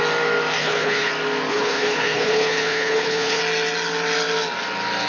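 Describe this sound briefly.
Several high-powered racing powerboat engines running hard at once, a steady multi-toned engine drone whose pitches rise and fall a little as the boats run the course.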